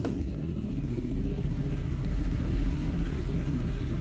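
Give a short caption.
2015 Yamaha R1M's crossplane inline-four engine idling steadily.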